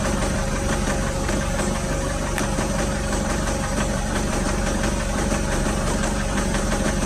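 A vehicle engine idling steadily, with one sharp click about two seconds in.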